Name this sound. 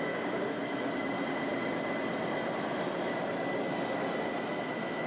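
RC truck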